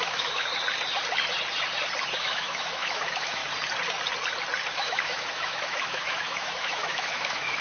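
Water splashing and trickling steadily as a person wades through shallow lake water and starts to swim, with many small splashes throughout.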